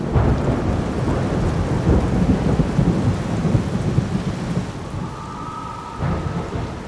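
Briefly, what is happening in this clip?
Heavy rain falling.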